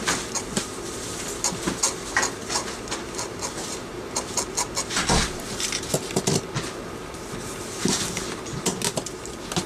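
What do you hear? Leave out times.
Craft-knife blade cutting and scraping screentone film on a manga page: irregular small clicks and scratches.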